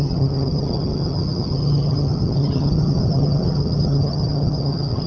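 Steady high-pitched trill of crickets over a low, steady rumble of background noise.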